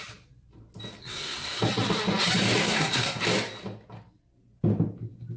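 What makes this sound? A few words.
power driver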